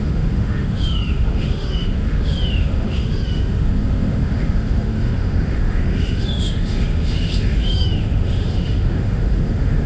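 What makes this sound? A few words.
bird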